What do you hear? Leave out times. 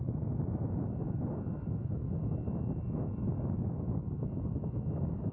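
Motorcycle riding along at road speed: a steady engine drone mixed with wind rushing over the microphone.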